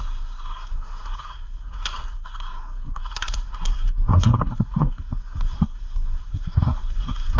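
Short bursts of airsoft gun fire, each a rapid mechanical rattle, through the first half. From about halfway, heavy thuds and knocks of footsteps and gear as the player moves, the loudest near the end.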